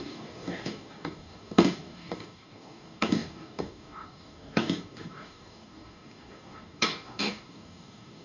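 Large metal spoon clinking against a stainless steel saucepan as soup is stirred, a handful of sharp separate knocks, then two clinks close together near the end as the spoon is set down on a ceramic plate.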